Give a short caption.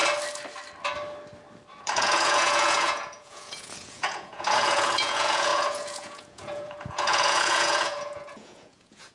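Chain hoist on a gantry crane lowering the cast-iron knee of a DoAll milling machine.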